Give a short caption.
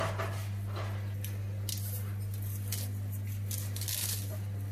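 Sesame seeds sprinkled by hand onto egg-washed dough and baking paper: faint scattered patters and light rustles, over a steady low hum.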